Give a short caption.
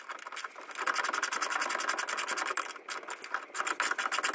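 Small metal clinks and handling as a nut is threaded onto an anti-roll bar drop link.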